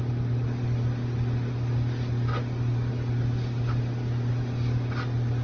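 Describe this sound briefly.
A steady low hum, like a kitchen appliance or fan running, with short knife taps on a wooden cutting board as raw flounder fillet is diced.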